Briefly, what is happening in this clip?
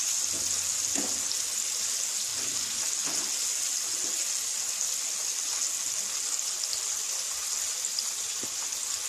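Battered chicken pieces deep-frying in hot oil in a kadai: a steady high sizzle, with a few light taps of a wire spider skimmer against the pan.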